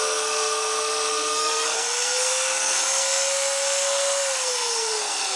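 VEVOR magnetic drill's motor running steadily through rusty steel. It speeds up slightly about one and a half seconds in, then from about four seconds in it is switched off and winds down, its pitch falling steadily.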